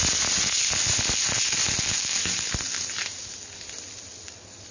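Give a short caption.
Water sprinkled by hand onto a hot tawa sizzling and crackling, a sign the griddle is hot enough for dosa.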